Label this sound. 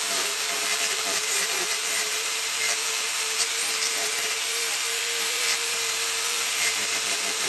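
angle grinder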